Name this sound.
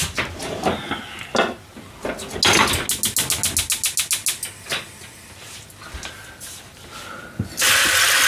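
water tap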